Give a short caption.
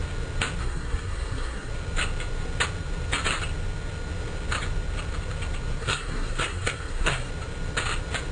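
Balisong (butterfly knife) being flipped.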